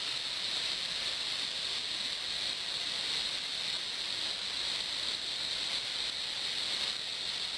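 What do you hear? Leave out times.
Flood water thundering out of the Wivenhoe Dam spillway gates: a loud, steady rush of churning water and spray.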